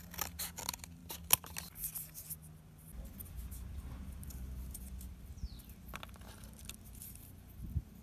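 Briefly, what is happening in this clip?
Hands handling cardboard matchboxes and folding thin striker strips into thirds.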